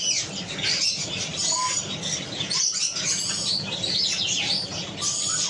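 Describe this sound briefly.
Many birds chirping at once in a dense, continuous chorus of overlapping high-pitched chirps and twitters, with a few short lower calls standing out now and then.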